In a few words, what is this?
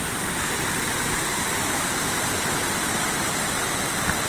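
stream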